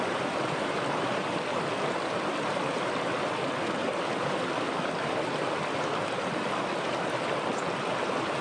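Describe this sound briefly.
Shallow mountain stream running over stones: a steady rush of water.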